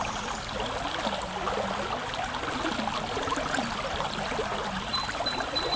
Big Creek, Indian Camp Creek Park, Foristell, Missouri, USA - Big Creek
Big Creek sings.
Missouri, United States, 30 May